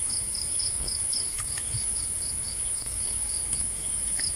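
Insect chirping, about four short high chirps a second, over a steady high-pitched whine and a low hum.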